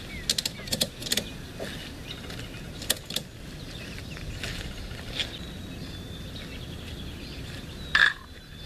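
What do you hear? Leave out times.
Outdoor ambience with birds chirping, broken by clicks and knocks.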